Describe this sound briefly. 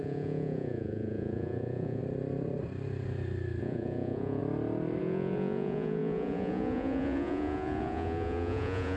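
Kawasaki Ninja 250 Fi's parallel-twin engine under way, revving up and dropping back again and again as the rider works the throttle and gears. The pitch climbs smoothly.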